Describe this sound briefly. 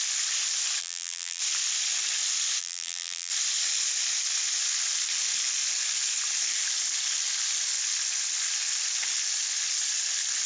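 Marinated broiler chicken pieces sizzling steadily in hot soybean oil in a wok, with the occasional scrape and tap of a metal spatula turning the pieces.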